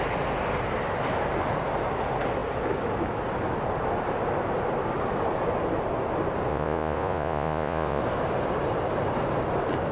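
Steady, unbroken noise of car traffic passing close by.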